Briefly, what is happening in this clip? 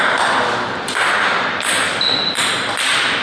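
Table tennis ball clicking off the rubber bats and the table.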